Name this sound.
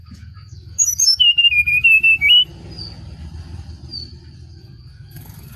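flycatcher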